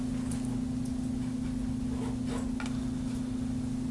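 Steady low electrical hum of room tone, with a few faint clicks scattered through it.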